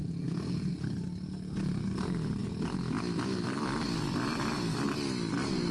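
Two 190cc SYX pit bikes, small four-stroke single-cylinder engines, running at the start line. After a steady couple of seconds they are blipped over and over, the pitch rising and falling, while waiting to be flagged off.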